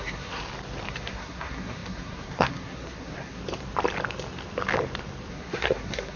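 A person gulping a foamy, fizzy malt drink from a plastic cup in a string of wet swallows, picked up close by a clip-on microphone; the gulps come sparsely at first, then about twice a second from about two seconds in.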